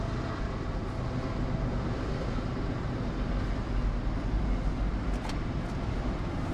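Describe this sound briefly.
Freight cars of two CSX trains rolling past on elevated double track: a steady rumble of wheels on rails.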